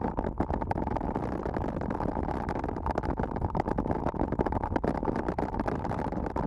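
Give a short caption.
Wind buffeting a bike-mounted camera's microphone with mountain-bike tyres rumbling on a dirt road at about 25 km/h: a steady, dull rush with frequent small jolts from the rough surface.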